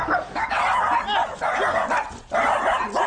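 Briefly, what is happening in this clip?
Several small dogs yapping and barking rapidly and without let-up, their calls overlapping.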